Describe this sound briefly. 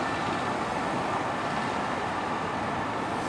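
Road traffic and crowd chatter on a busy city boulevard, cars passing, changing abruptly at a few cuts.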